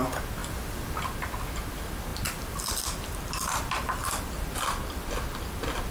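Close-miked eating: chewing, with about five sharp, crisp crunches between one and a half and four and a half seconds in. A short hummed 'mm' comes at the very start.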